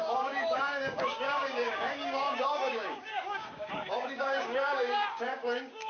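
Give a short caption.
Voices talking over one another throughout, with no single clear speaker.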